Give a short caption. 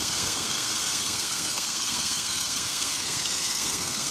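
Turbine helicopter running on the ground before takeoff: a steady, loud high whine and rush of the engines and turning rotor.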